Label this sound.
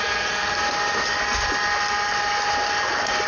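splashing water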